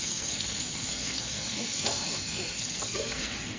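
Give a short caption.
Sliced sausages sizzling in a hot frying pan with a steady hiss as canned pork and beans are poured over them.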